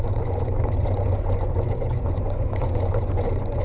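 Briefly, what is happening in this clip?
Steady, loud rumble and rattle of a ride down a gravel forest track at moderate speed, with a crackle of stones under the tyres over the top.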